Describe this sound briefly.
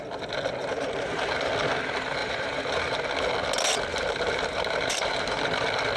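Steady vehicle running noise with road rumble and rattles on a descent.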